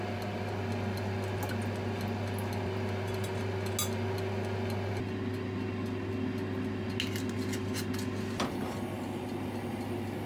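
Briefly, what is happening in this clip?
Microwave oven running: a steady low hum.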